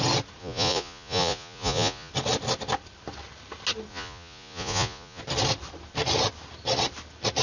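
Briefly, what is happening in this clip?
Thread being drawn through stitching holes in a leather strap during hand stitching.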